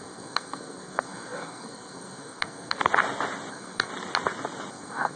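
About eight sharp, short taps at irregular intervals, some in quick pairs, against a quiet background.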